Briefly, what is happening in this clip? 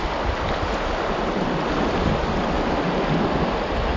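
Steady rush of a fast, riffled river's current, with wind buffeting the microphone in uneven low gusts.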